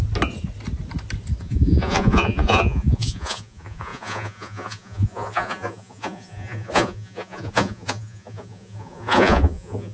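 Clicks, knocks and rattles of hands working around a Jeep Wrangler Rubicon's hood and cable, with one loud metal thunk about nine and a half seconds in as the hood is shut.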